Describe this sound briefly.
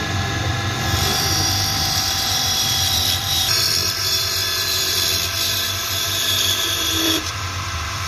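Belt-driven wood lathe running with a steady hum while a long chisel cuts into the spinning wooden blank.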